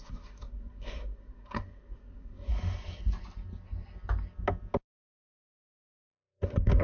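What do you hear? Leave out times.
Small dogs eating and chewing: scattered crunches and clicks as a Chihuahua puppy eats kibble from a metal bowl and a Shih Tzu gnaws a chew stick.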